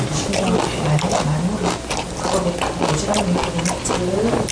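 Close-up chewing of a mouthful of braised dried monkfish (agujjim): a run of short wet smacks and clicks from the mouth, with a faint low murmur under them.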